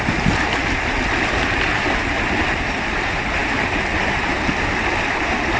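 Shallow river water running, a steady soft rushing with no distinct splashes.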